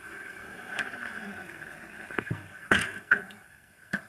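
A mountain bike rolling past on tarmac, with a few sharp clicks and clacks from the bike, the loudest about three seconds in.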